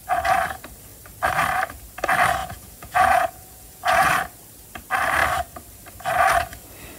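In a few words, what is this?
sewing machine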